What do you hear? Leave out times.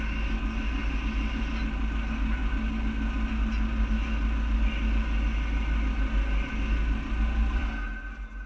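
Game-drive vehicle's engine idling steadily, a deep running sound with a steady hum over it.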